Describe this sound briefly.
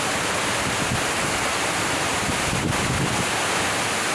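Waterfall plunging into its pool: a steady, even rush of falling water.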